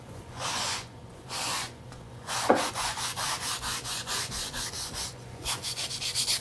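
Cotton rag rubbing over an oak board, wiping off excess stain and finishing oil: a light knock right at the start, a few slow swipes, then quick back-and-forth scrubbing strokes, about four a second, for the second half.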